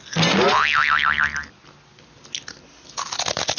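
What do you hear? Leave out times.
Close-miked crunching and chewing of crispy puffed junk-food snacks, bitten and chewed right at a clip-on microphone. Two short wobbling pitched tones cut in over it.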